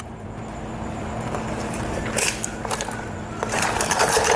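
A straw in an iced drink in a plastic cup: quiet sipping at first, then the straw stirring the ice, which clicks and rattles against the cup from about halfway in, densest near the end.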